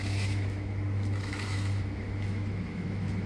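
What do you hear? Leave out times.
Dry whole spice seeds (panch phoron: cumin, mustard, fenugreek, nigella and fennel) rattling against plastic as they are scooped from a jar and poured into a small cup. It comes in three short rattling bursts.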